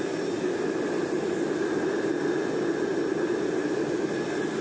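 Hair dryer running steadily as the blower of a homemade melting furnace, forcing air through a pipe into the burning fuel: a steady rushing roar with a faint motor whine on top.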